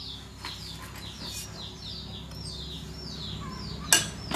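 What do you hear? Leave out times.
Scattered metallic clinks and knocks of a rickshaw differential's ring gear and carrier being handled.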